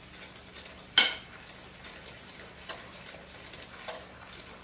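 Wire whisk stirring an egg into a thick butter-and-sugar mixture in a glass bowl: a soft, wet, scraping churn with light ticks, and one sharp click about a second in.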